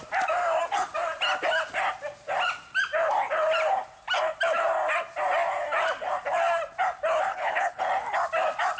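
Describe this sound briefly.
A pack of rabbit-hunting dogs, an old dog and several young pups, barking and yipping together in a near-constant chorus as they run a rabbit's track.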